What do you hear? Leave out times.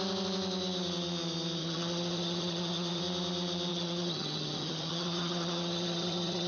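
Quadcopter's electric motors and propellers, heard from a camera on the craft.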